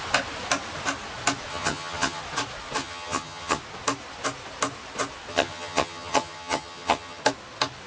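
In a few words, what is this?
tapping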